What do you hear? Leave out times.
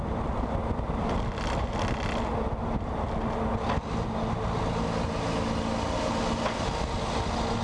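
Volvo FMX 460's 13-litre straight-six diesel running loudly through a broken, straight-through exhaust stack as the truck drives, a steady drone.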